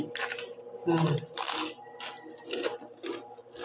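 Crisp fried pork rinds (chicharon) being bitten and chewed, a run of sharp crunches, loudest about a second in and fainter and more spaced out after that.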